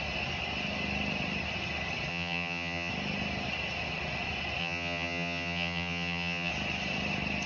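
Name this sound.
cat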